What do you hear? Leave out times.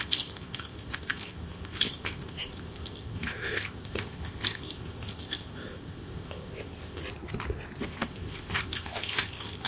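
Close-up chewing and eating sounds of a person eating pork kimchi stew with rice: wet mouth clicks and small crunches throughout.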